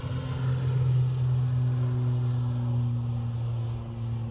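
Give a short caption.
Twin-engine turboprop airliner passing along the runway.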